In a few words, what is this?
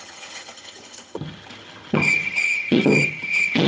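cricket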